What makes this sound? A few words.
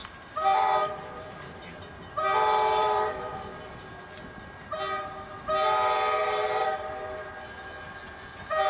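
train horn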